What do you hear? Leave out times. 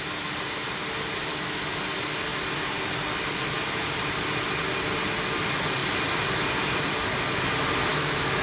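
ČD class 680 Pendolino electric train rolling slowly past, with a steady hum and the noise of its wheels on the rails.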